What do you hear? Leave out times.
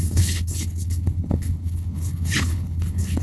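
Pokémon trading cards being leafed through by hand: faint slides and light clicks of card against card, scattered through the stretch, with a low steady hum underneath.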